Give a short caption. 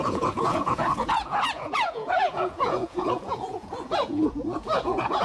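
A group of chimpanzees calling together, many loud overlapping calls rising and falling in pitch.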